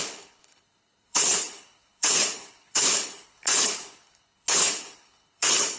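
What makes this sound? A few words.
gel blaster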